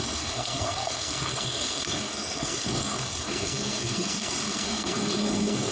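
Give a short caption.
Chicken pieces coated in spice powders sizzling in hot oil in a kadai, stirred with a steel spatula.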